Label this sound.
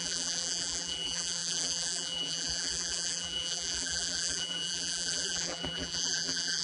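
cicada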